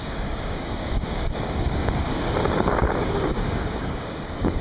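Surf breaking and washing up the beach, with wind buffeting the microphone in a low rumble. The wash swells louder about halfway through, then eases.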